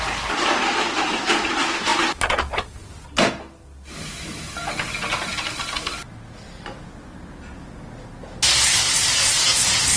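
A string of short pottery-studio work sounds: a block of clay knocked down on a wooden table at the start, clicks and another knock about three seconds in, and stretches of rushing hiss, the loudest near the end before it cuts off.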